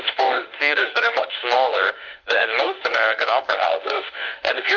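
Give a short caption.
Speech only: a person talking steadily, the voice thin and narrow like speech over a phone line.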